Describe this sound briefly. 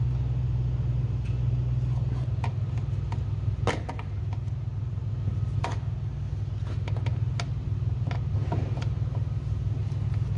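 Scattered sharp clicks and scrapes of a thin metal pry tool working at a stubborn push-pin retainer on the plastic shield of a Ford F-250's DEF tank, over a steady low hum.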